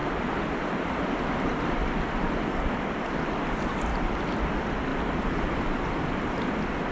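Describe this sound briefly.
Steady rush of a fast-flowing river running high after rain.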